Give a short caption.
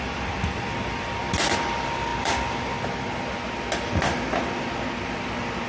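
Squash being cut up on a metal baking sheet, the knife and squash pieces knocking against the pan. There are about six sharp clicks and knocks.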